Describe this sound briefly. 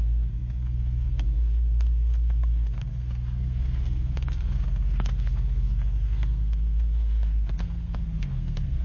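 Jeep Wrangler TJ engine running with a steady low rumble, its pitch rising and falling a few times, with scattered sharp clicks and knocks over it.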